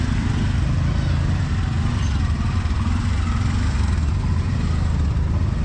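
Busy street traffic noise: vehicle engines running close by, a steady low rumble.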